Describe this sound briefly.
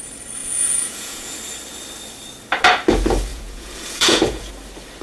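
Dry rice being measured out: a measuring cup and a plastic storage bin clattering.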